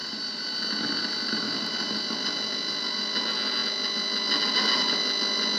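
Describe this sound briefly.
Electrical interference picked up by a handheld receiver wired to a double row of film capacitors, heard from its speaker as a steady rasping buzz with several high whistling tones.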